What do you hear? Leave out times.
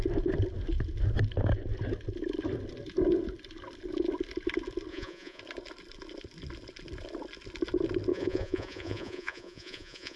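Muffled water sloshing and gurgling, heard from a camera held underwater while snorkelers swim.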